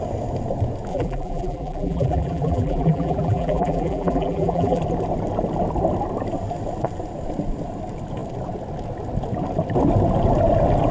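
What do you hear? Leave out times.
Muffled underwater sound through a camera housing.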